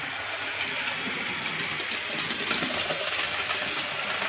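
Model 2 BIL electric multiple unit running along the model railway track: a steady rolling rumble of wheels on rail with a thin, high motor whine, a little louder around the middle as it passes.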